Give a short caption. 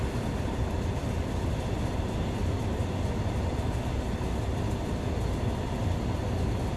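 Desktop PC's cooling fans and liquid-cooler pump running steadily: a continuous whoosh of air with a low hum.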